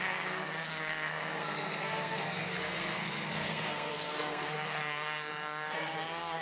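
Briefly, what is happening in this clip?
Engines of a pack of mini stock race cars, small four-cylinder compact cars, running at racing speed around an oval. Several engine notes overlap, rising and falling in pitch as the cars pass and lift through the turns.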